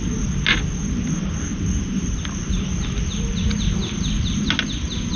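Outdoor background of a steady high insect drone, with a run of quick falling chirps through the second half. Two sharp clicks stand out, one about half a second in and a double one near the end.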